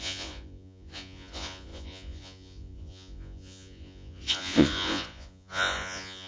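Phone being picked up and handled close to its microphone: light rustling, then a sharp knock about four and a half seconds in and more rustling just after, over a steady low hum.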